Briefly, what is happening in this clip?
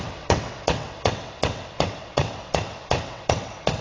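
Hammer blows driving a new pivot pin into a Ford 3000 tractor's hydraulic top lid.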